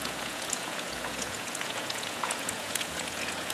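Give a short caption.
Battered chicken pieces deep-frying in hot oil.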